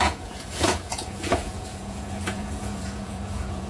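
Plastic lid of an electric food chopper being pressed and twisted onto its bowl: several sharp plastic clicks and knocks, loudest at the start, then a few fainter ticks, over a faint steady hum.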